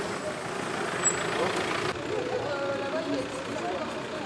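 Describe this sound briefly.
A car drives past on the street.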